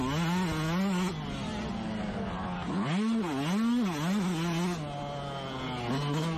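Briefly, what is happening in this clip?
Motocross bike engine racing under hard riding, the revs climbing and falling over and over as the throttle is worked.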